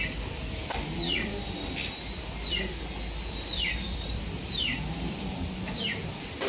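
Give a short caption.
A cow being hand-milked into a steel bowl.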